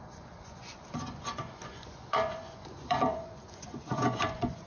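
Metal knocks and clinks of the brake pads' steel backing plates and the cast caliper against the caliper carrier as new rear brake pads are seated and the caliper is swung back over them on an Alfa Romeo rear brake. About nine sharp knocks with a short ring, the loudest about two and three seconds in.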